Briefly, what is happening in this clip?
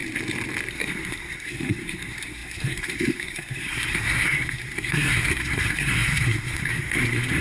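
Underwater sound of a scuba diver breathing through a regulator.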